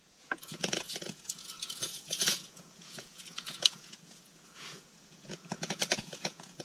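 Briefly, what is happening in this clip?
Sandy soil being dug and worked by hand with a shovel and a metal rod.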